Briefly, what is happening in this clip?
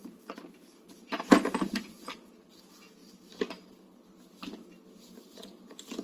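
Towel drying a foot during a bed bath: rustling and patting, with scattered light knocks and clatter from handling.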